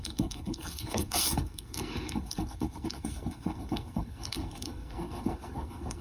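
Plastic eraser rubbing pencil lines off sketchbook paper in quick, faint back-and-forth strokes, with one sharper tap about half a second in.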